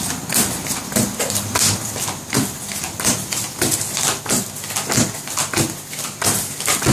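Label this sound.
playing cards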